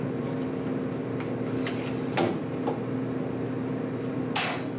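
A plastic dish rack being set down on a stainless steel drying rack atop a dishwasher: a few short knocks and clatters, the sharpest about two and a half seconds in, over a steady background hum.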